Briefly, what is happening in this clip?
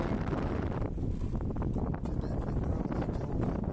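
Car interior noise while driving.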